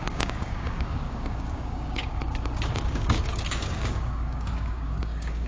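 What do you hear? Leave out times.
Aluminium screen door being opened and stepped through, giving a few sharp clicks and knocks over a steady low rumble.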